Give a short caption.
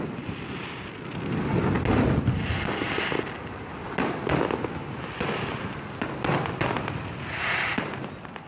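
Aerial fireworks shells bursting overhead: a steady run of deep booms with many sharp cracks and pops between them.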